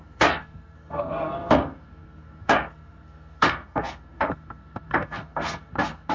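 Knife chopping food on a cutting board: sharp separate strikes, about one a second at first, then quicker, about three a second, from about three and a half seconds in.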